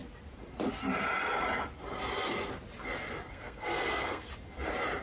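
A man breathing hard from exertion during a HIIT workout: about five loud, rasping breaths, each under a second, with a short knock about a second in.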